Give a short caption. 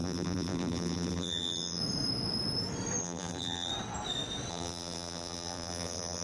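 A train running on the rails with a heavy, steady rumble.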